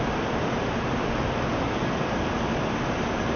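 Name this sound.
train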